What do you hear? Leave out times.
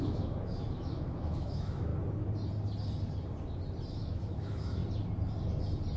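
Steady low hum of city traffic, with many small birds chirping over it in short, high, repeated calls.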